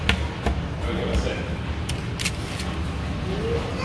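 Restaurant background: a steady low rumble and faint chatter, with a few sharp clicks and knocks, four in all, in the first two and a half seconds.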